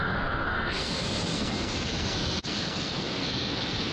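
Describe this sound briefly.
Whitewater rapids of a boulder-strewn river rushing and churning steadily, heard from a kayak at water level.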